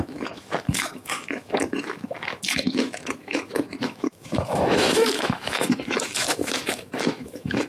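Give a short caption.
Close-miked chewing and crunching of crispy fried chicken and burger, a steady run of wet chews and sharp crackles.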